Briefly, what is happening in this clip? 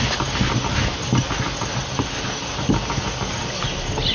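An insect chirping in a fast, even, high pulse.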